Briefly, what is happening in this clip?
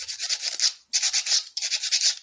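Sandpaper rubbing by hand on a small wooden dart waggler float body on a cocktail stick, shaping it down.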